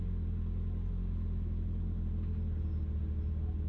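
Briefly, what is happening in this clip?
BMW E30 rally car's engine running steadily at low revs as the car rolls slowly, its deep note stepping up or down in pitch a few times.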